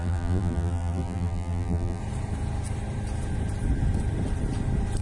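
An engine running steadily at a constant speed, with a few faint ticks over it in the second half.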